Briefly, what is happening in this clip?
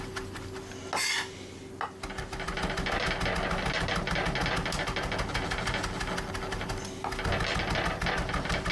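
Global stainless chef's knife rapidly chopping fresh basil on an end-grain wooden butcher block.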